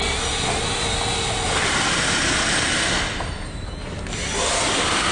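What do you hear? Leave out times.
Electric screwdriver driving the two screws back into a scooter headlight housing.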